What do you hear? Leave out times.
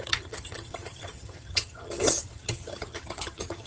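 Irregular clicks and scrapes of a thin metal utensil against a roasted beef bone and the plate as marrow is dug out of the bone, with small handling noises in between.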